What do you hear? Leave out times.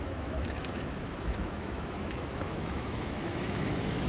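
Sea surf breaking and washing over a rocky shore.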